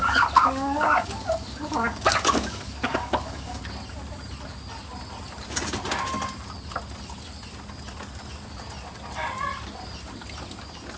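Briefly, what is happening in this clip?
A flock of chickens clucking as they feed.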